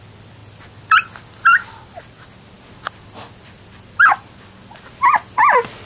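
Twelve-day-old Samoyed puppy whimpering: five short, high-pitched cries that bend up and down, two about a second in and three more in the second half.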